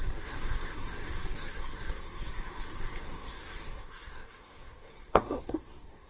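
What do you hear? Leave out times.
A quick series of heavy knocks.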